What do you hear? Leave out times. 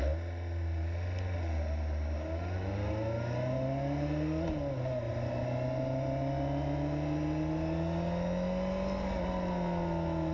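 Suzuki GSX-R 750 inline-four engine heard from on the bike.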